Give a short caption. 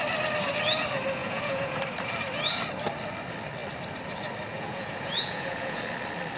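Electric motor and gearbox of an RC scale crawler whining as it drives.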